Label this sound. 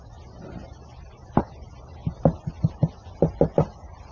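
bowl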